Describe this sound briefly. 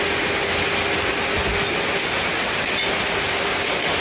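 Steady dye-house machinery drone with a constant hum.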